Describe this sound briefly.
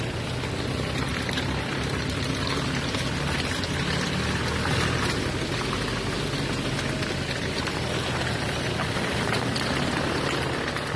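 Off-road 4x4's engine running steadily at low speed, with water and mud splashing and hissing against the body and tyres as it crawls through a wet track.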